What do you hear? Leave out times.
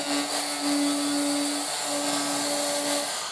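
Rotary carving tool handpiece running with a steady whine while its burr scratches into hard maple, carving a rosette.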